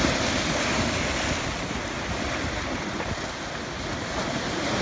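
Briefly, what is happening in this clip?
Rough sea surf breaking and washing over shoreline rocks in a continuous rush, swelling and easing as the waves come in.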